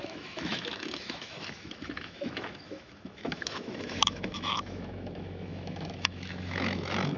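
Clicks and rustles of a baitcasting rod and reel being handled, with a sleeve brushing past, then a cast. From about halfway, a steady low hum from the bass boat's motor sets in, with a sharp click about two seconds later.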